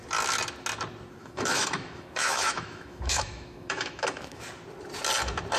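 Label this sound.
ratchet wrench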